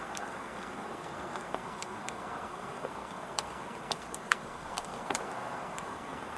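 Scattered light clicks and taps of hands handling a laptop LCD panel and its video cable connector, over a steady background hiss, with a few sharper clicks about three and a half to five and a half seconds in.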